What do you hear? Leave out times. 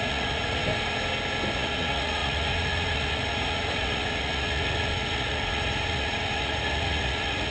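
Toyota 86 race car's flat-four boxer engine idling steadily, heard from inside the cockpit, with a few light clicks.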